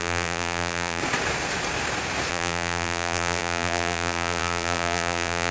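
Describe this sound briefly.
Steady rain on corrugated iron roofs.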